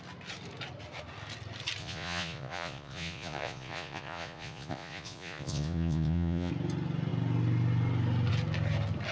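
Washed rice grains pouring and being scraped from a plastic bowl into a rice cooker pot, with many small rustles and ticks. From about five and a half to eight and a half seconds in, a louder low droning hum rises and fades over it.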